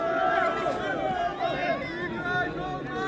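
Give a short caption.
Several voices of players and onlookers talking and calling out at once, overlapping chatter with no single clear speaker.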